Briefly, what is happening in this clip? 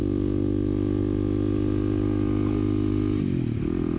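Kawasaki KLX300SM's single-cylinder four-stroke engine running under way at a steady road speed.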